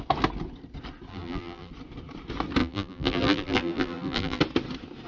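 Cardboard collector's doll box being handled and turned on a wooden tabletop: irregular knocks, scrapes and crinkles, growing busier from about halfway.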